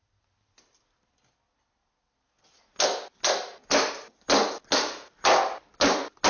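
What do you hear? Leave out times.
Hammer peening nail rivets down on a sheet-steel helmet: a few faint taps.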